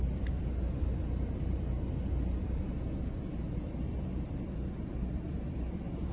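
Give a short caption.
Steady low rumble of a moving vehicle heard from inside the cabin: engine and tyre noise at an even level.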